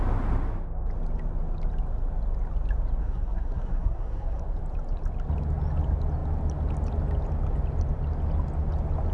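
Narrowboat diesel engine running at low revs with a steady low hum, over water trickling and pouring. The engine hum grows louder about five and a half seconds in.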